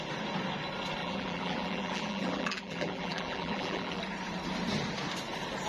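Motor-driven roller flanging machine running with a steady hum while a sheet-metal air-filter cup is pressed against its spinning rollers, with crackly metal scraping and rattling.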